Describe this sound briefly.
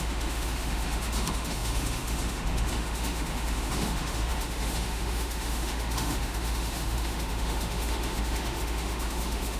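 Diesel engine of a wheeled paver finisher running steadily at close range, an even low drone with no breaks.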